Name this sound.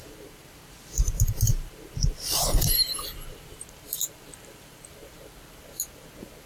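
keyboard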